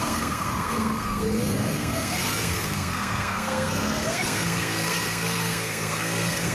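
Whipple-supercharged 2015 Ford Mustang V8, about 770 hp, revving hard up and down again and again while its rear tyres spin and squeal on the pavement in a smoky burnout.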